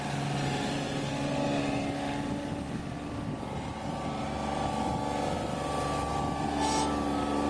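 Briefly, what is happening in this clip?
Yanmar 3TNE82A three-cylinder diesel engine of a John Deere 3215B fairway mower running under way.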